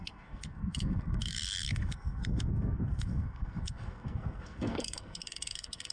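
Fly reel's click-and-pawl mechanism clicking in quick runs as the handle is turned to reel in a hooked fish, with a short, faster buzz about a second in.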